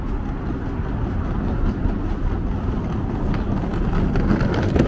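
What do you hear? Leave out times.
City street ambience: a steady rumble of traffic.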